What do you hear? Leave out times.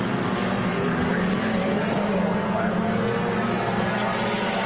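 A field of four-cylinder Hornet-class dirt-track race cars running laps together, many engine notes overlapping and wavering in pitch as the cars speed up and lift around the oval.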